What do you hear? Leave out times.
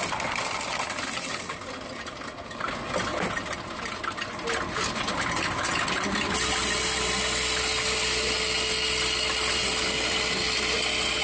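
Coin-counting machine taking in a load of loose pennies and mixed coins: coins rattle and clink as they are pushed from the tray into the slot.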